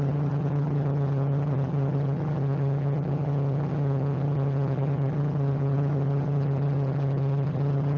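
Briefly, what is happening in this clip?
Light helicopter's engine and rotors heard from inside the cockpit: a loud, steady drone with a strong low hum that holds unchanged throughout.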